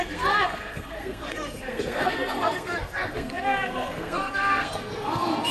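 Sideline spectators' voices at a youth football match: several people talking and calling out over one another throughout. A short, high, steady tone sounds near the end.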